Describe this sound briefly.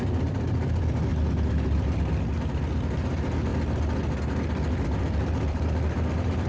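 A drag-racing vehicle's engine idling loudly and steadily with a deep low rumble, no revs and no launch.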